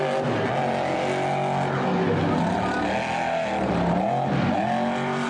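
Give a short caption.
Monster truck engine revving hard, its pitch rising and falling again and again as the throttle is worked.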